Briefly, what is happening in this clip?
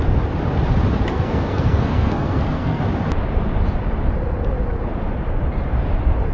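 Wind buffeting the microphone over the steady rumble of a moving vehicle.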